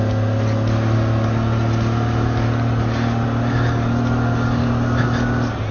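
Kawasaki Mule Pro-FX side-by-side's 820cc three-cylinder engine running at a steady pace while driving a trail, a steady low hum that dips slightly and changes tone near the end.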